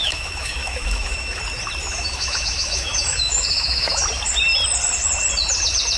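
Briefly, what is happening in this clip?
Outdoor ambience of water burbling under high, fast trilling animal calls that come in repeated bursts, with a steady high-pitched drone throughout.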